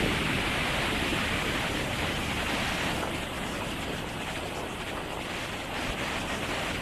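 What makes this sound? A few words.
waterfall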